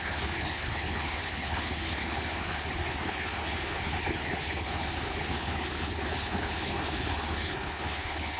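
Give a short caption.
Diesel engine driving a band sawmill, running steadily with a low drone.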